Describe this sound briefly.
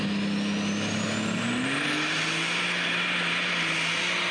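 Super stock pulling tractor's turbocharged engine running loud and steady.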